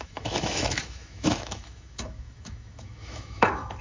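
Light scraping and a few sharp clicks of 5/8-inch steel wire rope being worked into the cable anchor on the winch drum of a John Deere 3325 winch, the loudest click near the end.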